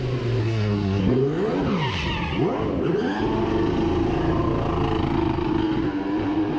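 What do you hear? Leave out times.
Mercedes Formula 1 car's 1.6-litre V6 turbo hybrid engine under power while it spins donuts with the rear tyres spinning.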